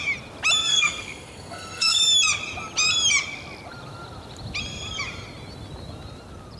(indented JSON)
{
  "title": "gulls near boat harbour in Puise, Estonia",
  "description": "Gulls, wind, skylark, Estonia, Matsalu, Puise",
  "latitude": "58.77",
  "longitude": "23.45",
  "altitude": "3",
  "timezone": "Europe/Tallinn"
}